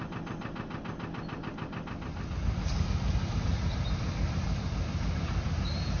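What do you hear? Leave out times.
Narrowboat's diesel engine idling with a steady, even beat.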